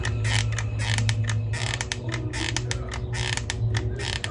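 Hot glue gun being squeezed, with irregular clicks and short creaks from its trigger and feed mechanism as glue is pushed out.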